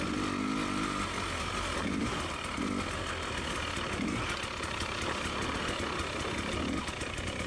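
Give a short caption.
Enduro motorcycle engine being ridden hard, revving up and dropping back over and over as the throttle opens and closes.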